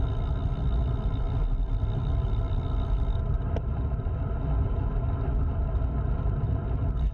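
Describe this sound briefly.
Loud, steady wind buffeting on a handlebar-mounted action camera's microphone while riding a road bike.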